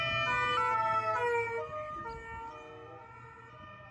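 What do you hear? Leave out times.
Ambulance siren alternating between two tones.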